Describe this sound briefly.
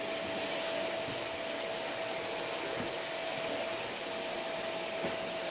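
Vacuum cleaner running steadily over carpet: a constant rush of air with a steady whine held at one pitch, and a few faint clicks.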